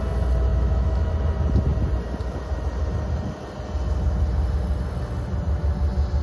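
Train passing with a loud, steady low rumble and faint steady whines above it, dipping briefly about halfway.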